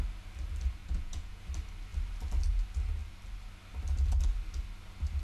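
Typing on a computer keyboard: a run of irregular keystrokes with dull low thuds.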